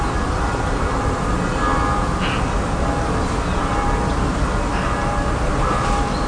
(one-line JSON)
{"title": "Maintenon, France - Bells and birds", "date": "2015-12-28 11:00:00", "description": "Bells are ringing and birds are singing. General ambience of this semi-rural place.", "latitude": "48.59", "longitude": "1.59", "altitude": "132", "timezone": "Europe/Paris"}